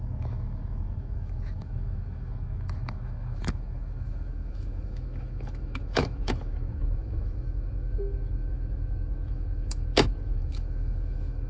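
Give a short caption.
Porsche Panamera's 4.8-litre twin-turbo V8 idling: a steady low rumble heard from inside the cabin. A few sharp clicks break in.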